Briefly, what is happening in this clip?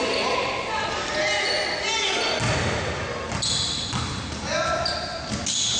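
A basketball being dribbled and bounced on a hardwood gym floor, with repeated sharp thuds, under steady shouting and calling voices of players, coaches and spectators, all echoing in a large gymnasium.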